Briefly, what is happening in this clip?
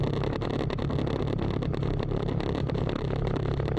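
Sport motorcycle's engine running at a steady pitch at road speed under heavy wind rush on the onboard microphone.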